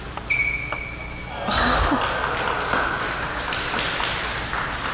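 End of a table tennis rally: a couple of sharp ball clicks and a short, high shoe squeak on the floor, then from about two seconds in, spectators applauding the point for a few seconds, fading out.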